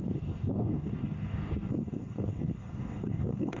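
Wind buffeting the microphone, with one sharp crack near the end as a baseball bat hits a ball off a batting tee.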